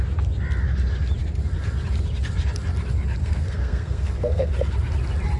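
A small dog panting as it runs up across the grass, over a steady low rumble.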